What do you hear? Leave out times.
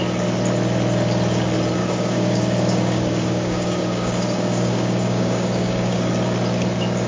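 Aquarium pump or filter running with a steady hum and water bubbling and fizzing.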